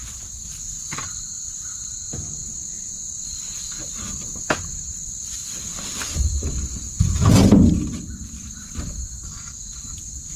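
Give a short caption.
A steady, high-pitched insect chorus chirring throughout, broken by knocks and thumps.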